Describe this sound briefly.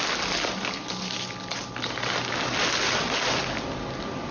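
Soft rustling, crinkling and wet squishing of hands working through seafood-boil shellfish, peeling shrimp and crab shells, in several short bursts.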